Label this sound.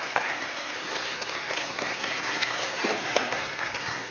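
applause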